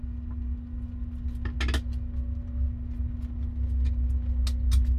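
Chicken quesadillas sizzling in a nonstick frying pan: scattered crackles and pops from the cheese or chicken, the strongest about two seconds in and again near the end, over a steady low hum.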